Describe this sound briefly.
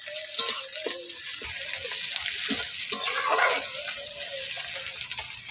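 Chopped onions sizzling in hot mustard oil in an aluminium karai, with a spatula scraping and knocking against the pan as they are stirred.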